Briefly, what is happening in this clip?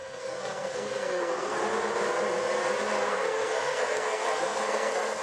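A pack of off-road race karts running at full throttle, several engines at once, their notes dipping and climbing as they accelerate.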